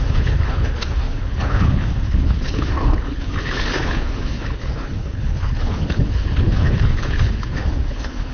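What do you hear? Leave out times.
Wind buffeting the action camera's microphone during a fast mountain-bike descent on a dry dirt trail, a continuous low rumble. Mixed in are tyres scrabbling over loose dirt and scattered clicks and rattles from the bike as it hits bumps.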